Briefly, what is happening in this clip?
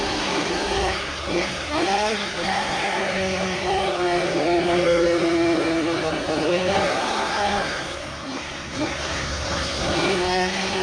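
Two-stroke gas chainsaw cutting into a wood carving.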